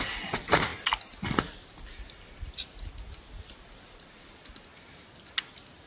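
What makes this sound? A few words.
footsteps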